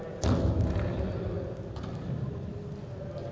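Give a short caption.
A football being kicked and rebounding off the pitch's side boards: repeated sharp thuds at irregular intervals, each ringing on in a long echo through a large indoor hall.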